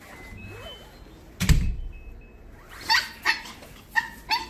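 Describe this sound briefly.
A dog barking four short, sharp times in quick succession, excited at the prospect of a walk.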